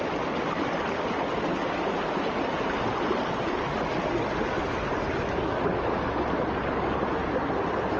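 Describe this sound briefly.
Shallow freestone stream rushing over rocks through a riffle close by, a steady full rush of white water.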